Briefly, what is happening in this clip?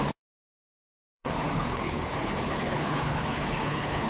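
Go-kart engine noise: Honda 200 cc single-cylinder four-stroke kart engines running at speed, steady and loud.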